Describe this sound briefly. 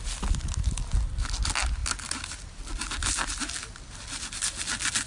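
Yellow padded mailer being cut and torn open by hand with a small knife: paper and packing tape ripping and crinkling in short, irregular tears.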